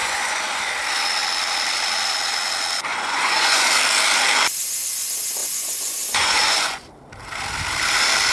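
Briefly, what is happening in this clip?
A 3D-printed tank's brushless-motor gear drive and plastic tracks running as it is driven at speed on a 6-cell battery, with a faint high motor whine at times.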